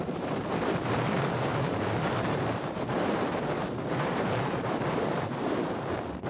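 Strong wind buffeting the microphone: a loud, dense rushing noise, dipping briefly just after the start and again near the end.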